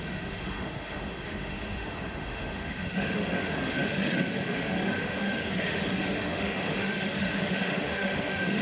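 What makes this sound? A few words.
freight train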